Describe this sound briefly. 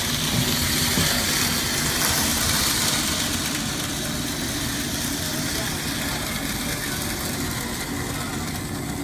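N scale model train running on the layout's track.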